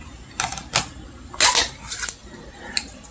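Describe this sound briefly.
Irregular small clicks and taps of a diamond-painting drill pen picking up resin drills and pressing them onto the canvas, about a dozen in all.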